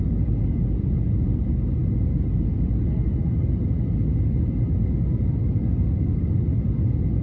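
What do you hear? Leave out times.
Cabin noise of a jet airliner in flight, heard from a window seat: a loud, steady low rumble of engines and airflow, with a faint steady high whine.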